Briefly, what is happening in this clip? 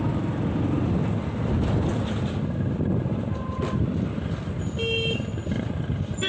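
Motorcycle riding through town traffic, its engine running under wind and road noise.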